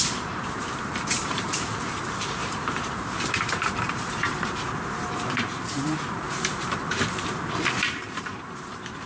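Wooden sticks and poles clacking and rubbing against one another as branches are pressed down into a woven stick wall. Irregular sharp knocks and crackles, with the loudest cluster about two-thirds of the way through.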